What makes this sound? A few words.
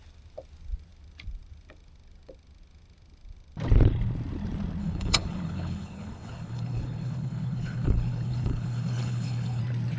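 outboard motor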